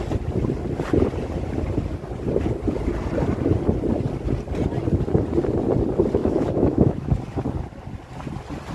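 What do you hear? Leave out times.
Wind buffeting the microphone over open sea water sloshing around a bamboo outrigger boat.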